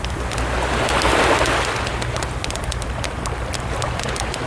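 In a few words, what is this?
waves and campfire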